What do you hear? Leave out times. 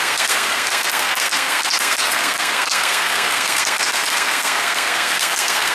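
Steady rain falling on a wooden deck: an even hiss with scattered sharp taps of single drops.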